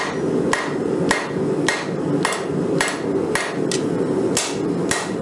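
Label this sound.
hammer and anvil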